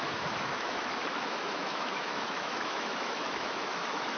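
Shallow mountain stream rushing steadily over rocks and riffles, an even hiss of moving water.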